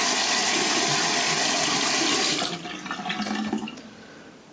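Bathroom sink tap running full into the basin, shut off about two and a half seconds in, followed by a second or so of fainter water sounds.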